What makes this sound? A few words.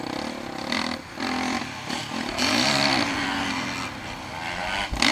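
motorcycle engine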